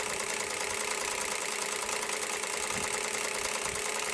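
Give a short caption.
Electric Singer sewing machine running steadily, stitching a long seam in thin fabric, its motor and needle mechanism making one continuous hum.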